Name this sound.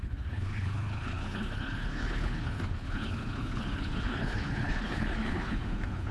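motorcycle engine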